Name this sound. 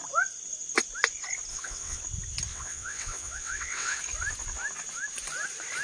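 animal call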